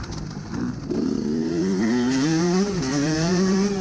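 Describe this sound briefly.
KTM 150 SX two-stroke dirt-bike engine being ridden hard. Its pitch climbs in repeated sweeps as the bike accelerates and drops back when the throttle is shut between them.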